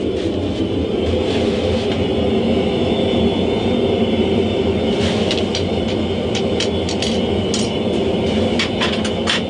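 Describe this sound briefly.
Steady roar of a gas forge's burner, with scattered light clinks of metal as tongs and the hot steel blade are handled.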